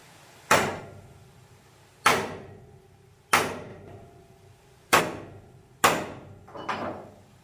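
Five hard hammer blows, roughly a second or so apart, each ringing briefly as it dies away, followed by a couple of lighter knocks about six and a half seconds in.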